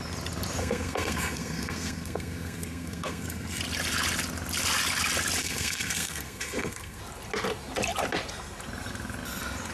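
Water poured from a plastic tub over a carp in an unhooking cradle, splashing for about two seconds midway. A few sharp knocks of handling come before and after it.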